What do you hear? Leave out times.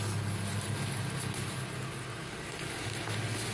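Hands digging in potting soil and vine stems in a planter box, giving a few small crackles and clicks over a steady low mechanical hum.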